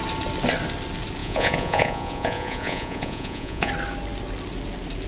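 Rice frying and sizzling in a steel plow-disc pan while a metal spatula stirs and scrapes it against the pan, in a string of quick scraping strokes.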